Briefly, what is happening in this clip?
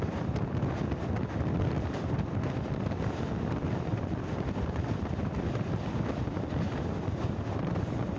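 Steady rush of wind buffeting the microphone over the running noise of a moving train, heard from its open doorway.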